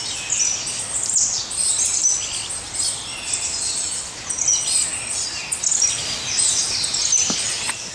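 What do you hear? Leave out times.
Several songbirds singing and calling together, a dense run of quick high chirps and trills, over a steady background hiss.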